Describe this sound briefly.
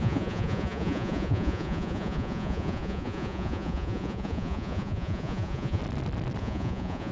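Space shuttle Atlantis launching: its main engines and solid rocket boosters make a deep, loud, continuous rocket rumble that starts abruptly.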